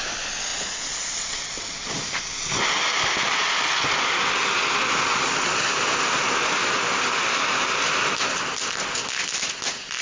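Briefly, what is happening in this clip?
Three small ground fountains (Glitters youth fireworks) spraying sparks.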